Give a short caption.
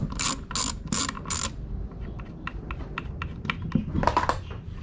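Ratchet driver clicking as it is wound back and forth to undo a fastener.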